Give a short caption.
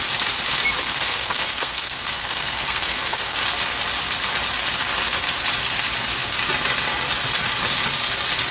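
Beef shoulder roast searing in hot oil in a cast-iron skillet: a steady sizzle.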